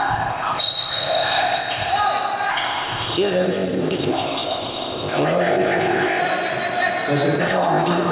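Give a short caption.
Live game sound on an indoor basketball court: a ball bouncing on the floor in sharp knocks, under voices, echoing in a large gym hall.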